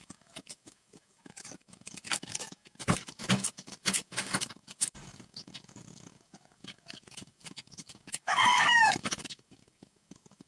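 Light clicks and knocks of popsicle-stick wood being handled and set down, then, about eight and a half seconds in, a single bird call lasting about a second with its pitch falling at the end, the loudest sound.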